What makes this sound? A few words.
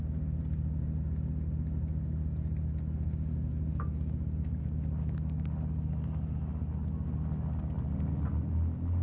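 aircraft engine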